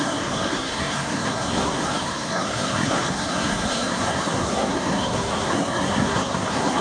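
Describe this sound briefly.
Floodwater rushing in a torrent.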